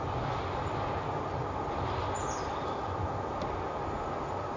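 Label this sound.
bird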